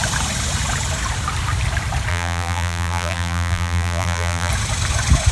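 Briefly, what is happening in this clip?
Shallow creek water running steadily through a concrete culvert, a continuous babble with small splashes over a low rumble.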